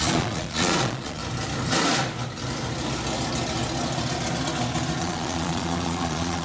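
Adams-built V8 race engine with a four-barrel carburetor, running through open headers: a few quick snaps on the throttle in the first two seconds or so, then a steady idle.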